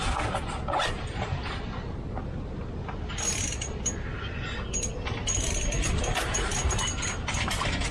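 Small ice-fishing spinning reel being handled and then cranked to bring up a fish: a few scattered clicks and knocks early, then a dense run of quick ticks and rattles through the second half.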